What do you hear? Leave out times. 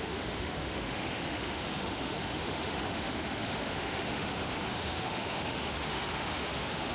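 Machine-made wave in a surf lagoon breaking and rushing, with whitewater washing up the lagoon's beach slope: a steady roar of rushing water.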